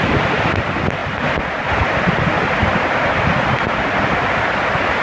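Minoh Falls in full spate, swollen by typhoon rain, its water crashing down into the plunge pool in a steady, heavy rush. A few brief knocks stand out over it in the first half and once more later.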